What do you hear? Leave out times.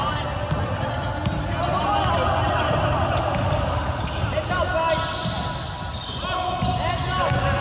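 Game sounds from a basketball court: the ball bouncing on the hardwood floor, sneakers squeaking in short chirps, and players' voices calling out.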